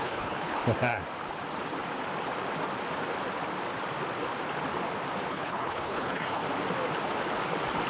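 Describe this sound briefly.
Shallow rocky creek running over stones, a steady rush of water.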